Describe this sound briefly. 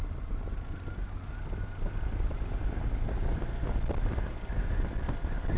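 BMW GS boxer-twin motorcycle engine running at road speed, mixed with wind and road rush, with a faint whine that slides up and down as the bike works through curves.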